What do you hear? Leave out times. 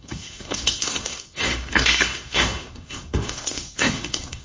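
Glossy slime mixed with floam beads, clay and glitter being stretched, folded and squeezed by hand: sticky clicks, pops and crackles in irregular bursts with short pauses between.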